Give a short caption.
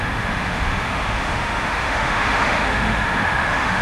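F-16C fighter jet's turbofan at taxi power.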